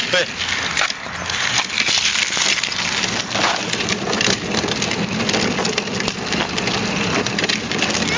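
Hard plastic wheels of a Little Tikes Cozy Coupe ride-on toy car rolling over rough asphalt as it is pushed: a continuous gritty rattle made of many small clicks. A child's short high voice is heard near the end.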